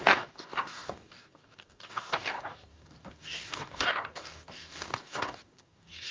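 Pages of a thick paperback study guide being flipped by hand: a run of quick papery swishes and flutters, one every second or so, with a sharp slap of paper just after the start.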